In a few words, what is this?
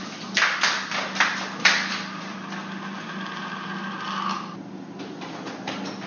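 knocking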